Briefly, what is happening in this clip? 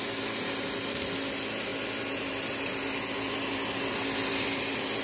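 Vacuum cleaner running steadily as its hose sucks bingo chips and fluff off a carpet.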